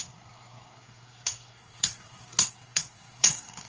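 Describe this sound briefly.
Two Beyblade Burst spinning tops whirring in a plastic stadium and clacking against each other in about ten sharp hits at uneven intervals.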